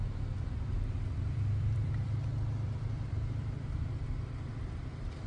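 Steady low rumble of a moving car, heard from inside the cabin: engine and road noise while driving.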